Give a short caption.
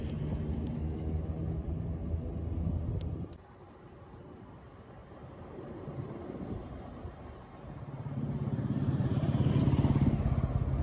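Road traffic heard from a moving vehicle.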